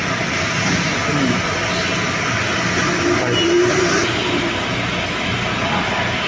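Steady machinery noise in a fire-pump plant room: an even rumble with a hiss over it.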